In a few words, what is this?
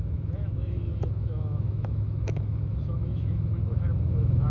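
car engine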